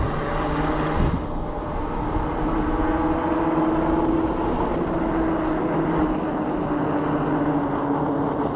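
Dual Bafang electric hub motors of a 72V fat-tire e-bike under way, giving a steady whine that climbs a little about two seconds in and eases slightly near the end, over a continuous rush of wind and fat-tire noise.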